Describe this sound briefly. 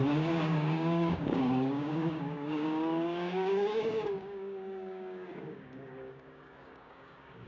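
McLaren 720S twin-turbo V8 accelerating hard in several separate runs, its pitch climbing and stepping down at each upshift.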